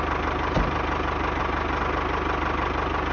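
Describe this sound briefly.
Engine-like motor drone, running steadily.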